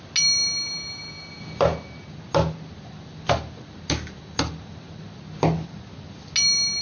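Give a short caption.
LEGO-style plastic bricks and parts being pressed and snapped together by hand.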